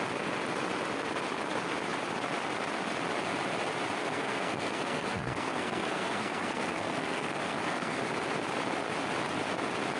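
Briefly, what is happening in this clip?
Rain falling steadily on a concrete rooftop and on standing floodwater, a constant even hiss with no breaks.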